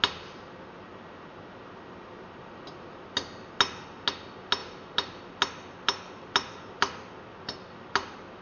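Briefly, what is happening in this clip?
Hammer blows on a scrap valve spindle welded to a valve seat, knocking the seat out of a diesel engine's cylinder head.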